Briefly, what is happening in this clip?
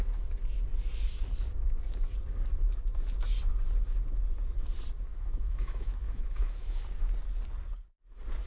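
Tesla Model Y cabin on a rough unsurfaced track: a steady deep rumble of tyres and suspension over the bumpy ground, with no engine note.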